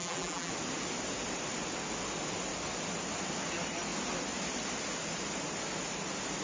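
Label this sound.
noise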